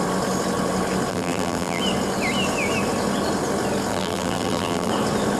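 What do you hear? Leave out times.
Truck engine running steadily with a low hum while an Isuzu truck-mounted aerial work platform raises its platform.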